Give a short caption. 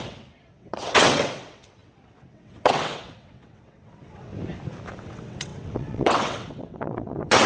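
AR-15 rifle firing single shots at an irregular pace, about seven in all, each shot trailing off in a short echo.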